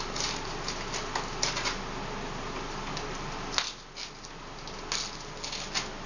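Bronze-winged pionus parrot tearing and chewing newspaper with its beak: irregular crackles and rips of paper in short clusters, over a steady background hiss.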